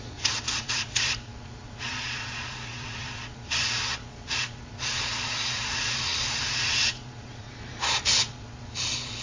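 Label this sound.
airbrush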